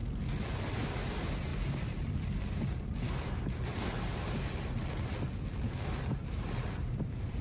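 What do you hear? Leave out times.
Hurricane Idalia's wind and driving rain buffeting a moving car, heard from inside the cabin as a steady, even rushing noise with the deep rumble of the car on the wet highway. These are rough conditions as the hurricane's inner core comes in.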